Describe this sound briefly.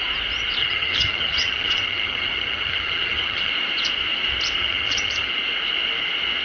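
Chestnut-eared bunting singing.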